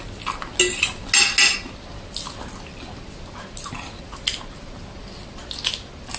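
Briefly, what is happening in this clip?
Person eating a spicy noodle salad with their mouth close to the microphone: quiet chewing and mouth sounds with scattered short clicks.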